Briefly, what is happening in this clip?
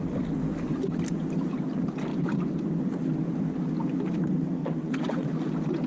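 Outboard motor running steadily at low speed, a low even hum, with water slapping and splashing against the boat's hull.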